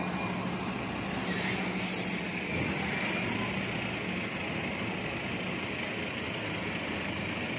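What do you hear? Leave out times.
Container truck's diesel engine running as the rig manoeuvres at low speed, with several short hisses of air from its air brakes.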